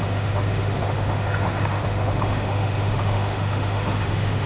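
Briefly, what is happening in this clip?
Thick curry broth of beef trotters bubbling at a rolling boil in an aluminium pot, a dense steady crackle of bursting bubbles over a constant low hum.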